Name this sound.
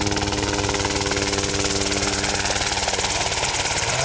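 helicopter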